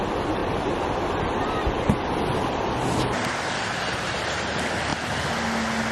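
Steady rushing of river water, its tone shifting about two and a half seconds in.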